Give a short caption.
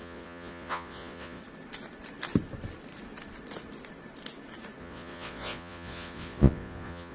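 Plastic packaging rustling as a book is pulled out of it and handled.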